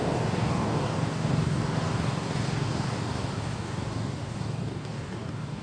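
A motor vehicle's engine drone, fading steadily as it moves away.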